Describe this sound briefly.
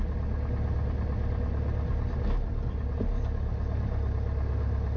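Grumman AA-5 light aircraft's piston engine running steadily at low taxi power, heard from the cockpit as a constant low drone with a few faint ticks.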